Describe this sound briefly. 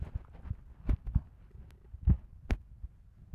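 Footsteps scuffing over a dirt and debris-strewn floor.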